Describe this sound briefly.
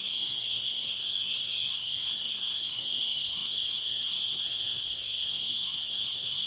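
Steady chorus of forest insects: a continuous high-pitched buzz in several layered pitches at once, unchanging throughout, with a few faint clicks.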